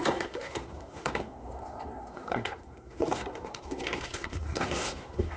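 Cardboard product box and its packed contents being handled and shaken out onto a table: several sharp knocks and rustles, about one a second.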